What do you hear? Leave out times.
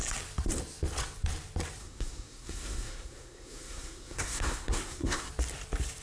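Rye bread dough being scraped by hand out of a red plastic mixing bowl.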